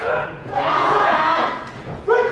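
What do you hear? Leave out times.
Loud shouting voices with several heavy thuds of bodies and boots on the wrestling ring mat.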